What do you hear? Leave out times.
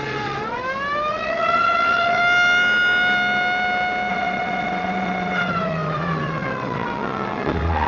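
Mechanical emergency-vehicle siren winding up to a steady wail, sliding down.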